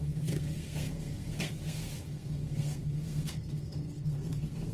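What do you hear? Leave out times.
Steady low hum and rumble inside a moving gondola cabin riding along its cable.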